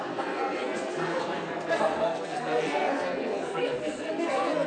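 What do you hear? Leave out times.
A congregation chatting all at once, many overlapping voices of men and women exchanging greetings, with no single voice standing out.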